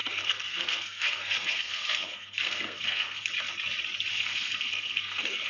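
Water from a wall tap running steadily into a plastic tub, with splashing as clothes are rinsed and water is scooped and poured with a mug.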